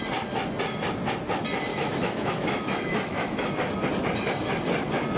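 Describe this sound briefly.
Steam train running with a regular beat.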